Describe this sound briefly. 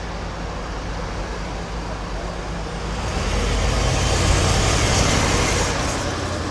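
1977 Ford F-250 pickup's engine running while the truck drives, heard from inside the cab with road noise.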